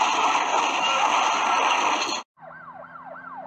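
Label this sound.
siren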